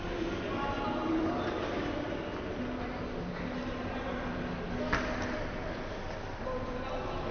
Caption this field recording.
Kattowitz, Katowice Dworzec, man station, hall ambience at night, people exercising on a public piano, (Sony PCM D50, Primo EM172)